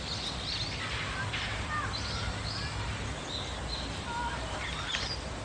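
Scattered birds chirping over steady outdoor background ambience.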